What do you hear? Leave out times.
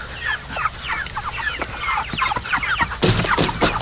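A flock of young white meat chickens clucking and peeping.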